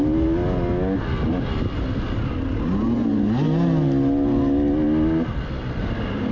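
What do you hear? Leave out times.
Dirt bike engine under way on a trail.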